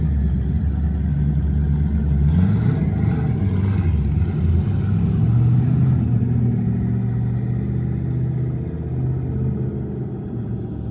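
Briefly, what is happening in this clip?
Volkswagen Passat B6 driving slowly through a car park: a steady low engine and road rumble.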